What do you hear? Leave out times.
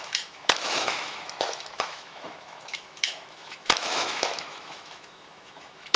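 Pistol shots fired one-handed through a stage of a shooting match.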